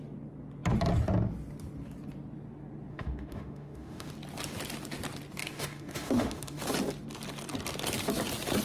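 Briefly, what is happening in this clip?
Plastic packaging crinkling and rustling while plastic sink parts are handled, with several hollow knocks as parts are moved and set down.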